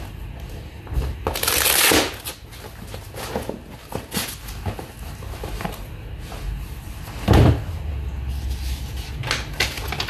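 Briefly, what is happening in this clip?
Foil-faced document wallets being handled, with the foil fabric crinkling and rustling throughout.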